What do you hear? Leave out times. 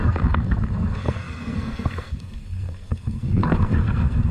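Underwater noise picked up through a camera housing on a speargun as it moves through the water.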